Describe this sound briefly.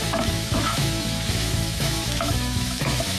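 Diced potato, sweet potato and freshly added garlic frying in oil in a skillet with a steady sizzle. A wooden spatula stirs them, scraping and clacking against the pan many times.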